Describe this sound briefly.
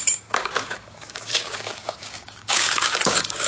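Keys and brass lock cylinders jangling and clinking as they are handled on a glass counter.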